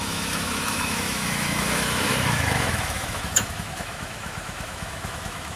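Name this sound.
motorcycle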